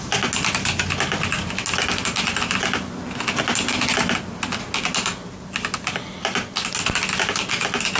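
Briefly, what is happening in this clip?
Fast, continuous typing on a Razer BlackWidow mechanical keyboard with Kailh Orange key switches, tactile switches without a click.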